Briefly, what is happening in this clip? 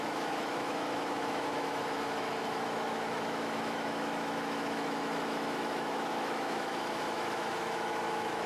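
Pullman-Standard R46 subway car standing at a platform, its equipment giving a steady hum with several fixed tones.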